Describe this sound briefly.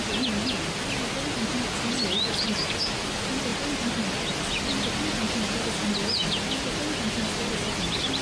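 Birds chirping in short bursts over a steady background hiss, with a low, indistinct murmur like a muffled voice underneath.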